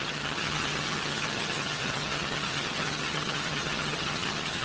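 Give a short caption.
Cessna 172N's four-cylinder Lycoming engine and propeller running steadily in flight, heard from outside the airframe with a strong, even rush of airflow over the microphone.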